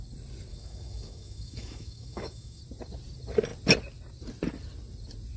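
Soft scuffing footsteps and a few light knocks over a faint steady background hum, with two sharper clicks close together near the middle.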